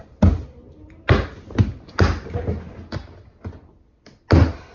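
Small hard plastic carry case handled on a desk and its latches snapped open: a string of sharp clicks and knocks, the loudest near the end.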